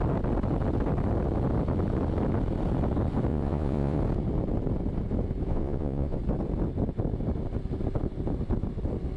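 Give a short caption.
Wind rushing over the microphone of a BMW S1000RR rider at highway speed, mixed with engine and road noise.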